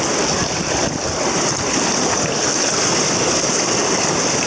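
Steady rush of river water around an inflatable raft, mixed with wind buffeting the microphone.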